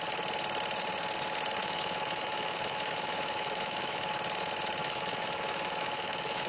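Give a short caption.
Super 8 film projector running: a steady, fast mechanical whirr with a constant whine, the machine noise of a silent home film being played back.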